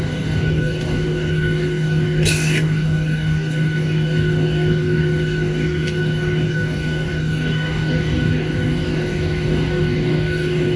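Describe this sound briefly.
Steady drone of an airliner cabin: a constant low hum with a few higher steady tones from the aircraft's running systems.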